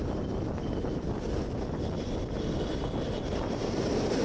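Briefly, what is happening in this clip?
Mumbai suburban electric local train running along the track, heard from its open doorway: a steady loud rumble of wheels on rail with scattered clicks of the wheels over rail joints.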